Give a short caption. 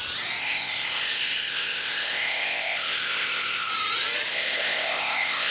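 Small toy quadcopter's electric motors and propellers whining in flight.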